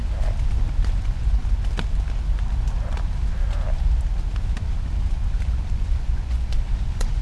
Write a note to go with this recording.
3:00 drone, still raining, a siren in the distance